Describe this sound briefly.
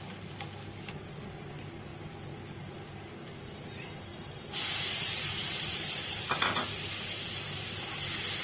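Chopped onion and green chilli sizzling in hot oil in a nonstick frying pan, with a spatula scraping as it stirs.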